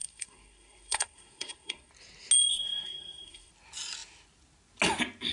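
Table eating sounds: a few small clicks, then a metal spoon striking a steel plate with a sharp, ringing clink about two and a half seconds in, and a louder mouth sound near the end.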